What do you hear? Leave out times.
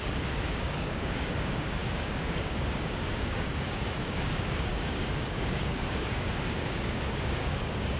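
Rushing whitewater of river rapids and a waterfall, a steady loud roar of water close to the microphone.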